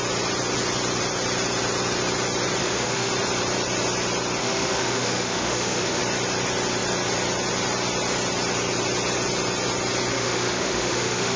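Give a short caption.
Rice-husk grinding mill driven by a 6.5 hp petrol engine, running steadily at a constant speed.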